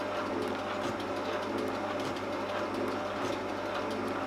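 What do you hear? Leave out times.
Elliott metal shaping machine running, its ram stroking back and forth as the tool takes light cuts across an aluminium plate. Steady machine noise with regular clicks throughout.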